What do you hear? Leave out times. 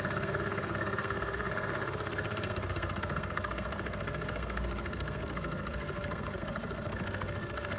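Small model steam engine.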